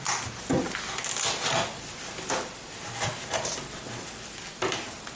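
An iPad 2 being pressed and fitted into a Hama folio case: a few sharp clicks and knocks of the tablet's edges snapping into the case's frame, with light rubbing and handling noise between them.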